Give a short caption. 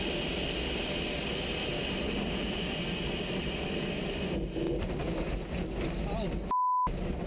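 Steady rush of airflow and rattle inside a glider's cockpit on final approach.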